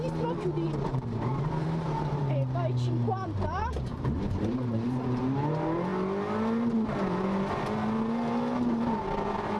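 Peugeot 106 rally car's engine heard from inside the cabin: the revs fall for about four seconds, then climb again as the car accelerates, with brief dips that mark gear changes.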